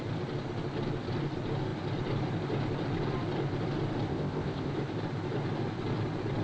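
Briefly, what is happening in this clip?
A Douglas AD-1 Skyraider's Wright R-3350 eighteen-cylinder radial engine running rough and steady at low power as the plane taxis.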